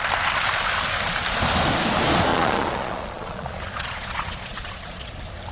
Clawing wave action 덕산항 (Deoksan)